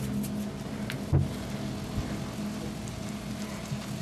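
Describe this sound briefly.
Gloved hands kneading and rubbing soft, oiled bread dough in a glass bowl.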